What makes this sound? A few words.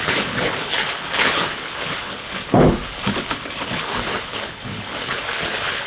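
plastic wrap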